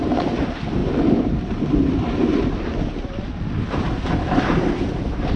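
Wind buffeting an action camera's microphone on a fast run down a snowy slope, with the hiss and scrape of snow under the turns.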